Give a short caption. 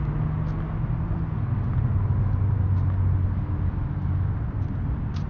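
A steady low mechanical drone over an outdoor hum.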